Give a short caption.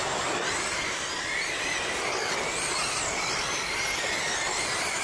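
Several electric radio-controlled short-course trucks running at speed on a dirt track, their motors giving overlapping high whines that rise and fall as the trucks pass.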